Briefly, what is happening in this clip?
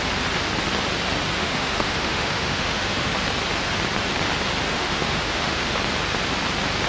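Steady hiss from an old film soundtrack between lines of narration, with a few faint clicks.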